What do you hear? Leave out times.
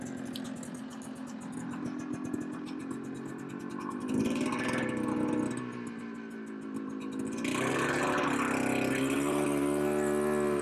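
Snowmobile engine running cold just after a pull start, idling unevenly.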